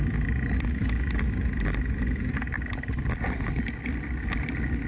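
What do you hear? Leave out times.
Wind rushing over the microphone of a bicycle-mounted camera while riding, with steady tyre and road noise underneath. A faint, steady high whine runs through it.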